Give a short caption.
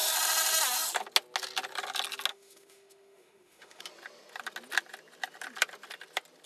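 Hand work in a car's engine bay: scattered clicks, knocks and rattles of tools and plastic parts being handled.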